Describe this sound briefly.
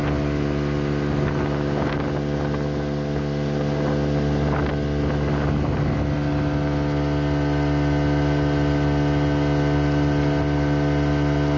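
Outboard motor running steadily at speed, pushing the boat along, its note holding even throughout.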